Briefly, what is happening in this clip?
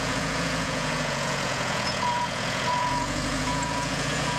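Caterpillar D5H crawler dozer's diesel engine running hard as it pushes dirt.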